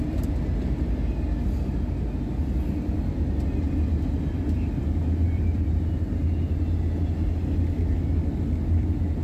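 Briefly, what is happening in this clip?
Steady low rumble of a car driving along a road, without a break.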